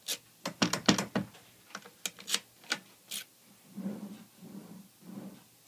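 A key turning in a newly installed Steelcase lock cylinder, giving a series of sharp metal clicks as the drawer latch is worked, which shows the lock functioning as it should. Near the end, a softer, lower sound of the drawer sliding open on its runners.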